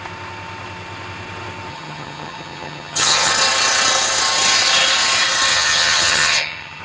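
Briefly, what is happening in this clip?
Saw bench with a circular blade cutting a block of wood in repeated passes.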